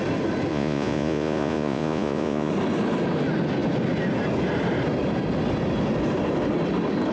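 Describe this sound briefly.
Freight train's tank cars and covered hoppers rolling past: steel wheels clacking and rumbling on the rails, loud and steady, with faint thin high tones ringing above the rumble.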